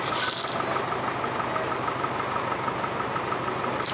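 A steady mechanical hum like an idling engine, with a short rustling hiss about half a second in and a sharp click near the end.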